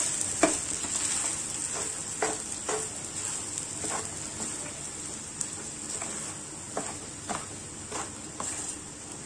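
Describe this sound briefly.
A wooden spatula stirs and mashes crumbled idli and egg in a frying pan over a sizzle that fades gradually after the flame is turned low. Repeated soft knocks and scrapes of the spatula against the pan run throughout.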